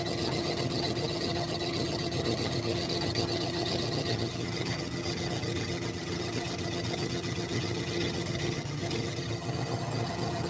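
Metal lathe running steadily, its motor and headstock gears humming, with a scraping rasp from the cutting tool turning down the spinning iron bar. The scraping is strongest in the first half.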